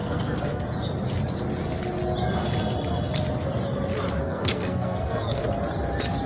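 Footsteps of people walking along an outdoor lane, short scattered steps over a steady low background rumble of street ambience.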